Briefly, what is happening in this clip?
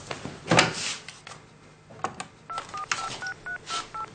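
Push-button landline telephone keypad being dialled.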